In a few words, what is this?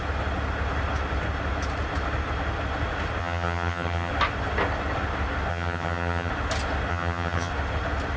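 diesel engine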